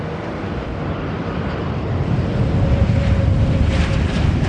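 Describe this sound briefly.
Jet engines of an Airbus A330 airliner during touchdown and rollout on the runway.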